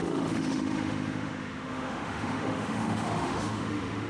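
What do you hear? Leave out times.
Road traffic passing close by, over a steady low engine hum.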